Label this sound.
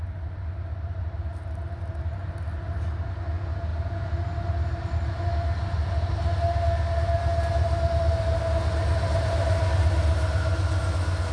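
freight train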